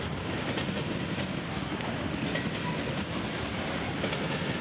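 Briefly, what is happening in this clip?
Long CSX freight train of open-top hopper cars rolling past close by: a loud, steady rumble and clatter of steel wheels on rail.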